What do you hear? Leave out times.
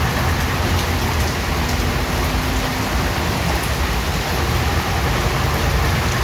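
Steady rain falling, an even hiss of drops with scattered small patters, over a constant low rumble.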